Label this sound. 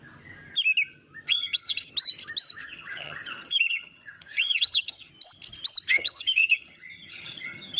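magpie-robin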